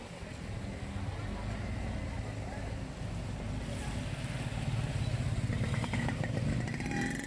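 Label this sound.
motorcycle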